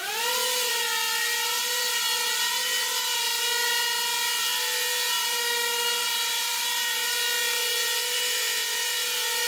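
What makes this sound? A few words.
drone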